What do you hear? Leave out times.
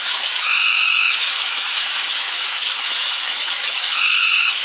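Loud frog chorus: a dense, steady din of many frogs calling.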